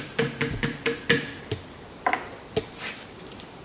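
Light clicks and taps on a glass laboratory flask as it is handled: a quick, irregular run of small clicks over the first two seconds with a faint ring behind them, then a few sparser clicks, the last as the cap goes on.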